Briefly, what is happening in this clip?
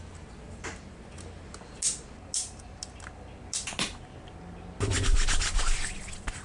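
Parts of a low-profile mechanical keyboard being handled and fitted together.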